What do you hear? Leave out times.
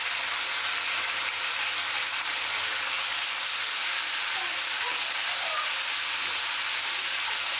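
Whole jacks frying in a pan of hot oil: a steady, even sizzle.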